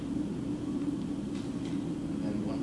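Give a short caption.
A plastic drafting triangle and pencil handled on paper.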